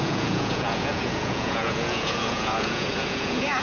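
Street noise: a steady motor-vehicle engine hum with traffic, and people talking. A low engine drone fades away in the first half second.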